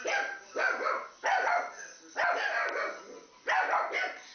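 Chihuahua barking, about six sharp, high barks spaced unevenly: a mix of the dog's barks recorded earlier and played back through computer speakers, and the chihuahua herself barking back at them.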